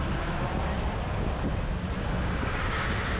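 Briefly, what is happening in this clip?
Steady wind rumble on the microphone of a camera riding along a city street, with road traffic noise mixed in.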